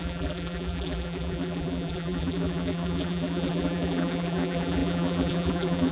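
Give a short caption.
A convoy of Oshkosh M-ATV armoured trucks and Humvees approaching on a gravel road.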